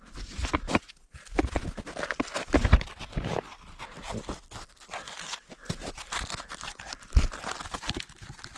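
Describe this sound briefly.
Irregular crunching and rustling with scattered knocks, a few of them louder, in no steady rhythm.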